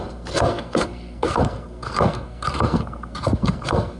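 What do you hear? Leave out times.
Kitchen knife chopping carrots on a wooden cutting board.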